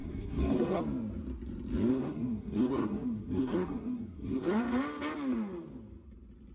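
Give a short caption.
2014 Yamaha YZF-R6's 599 cc inline-four running loud through a Race Fit full-system exhaust.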